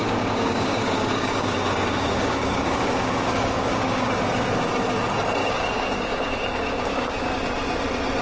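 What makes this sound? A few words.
truck engine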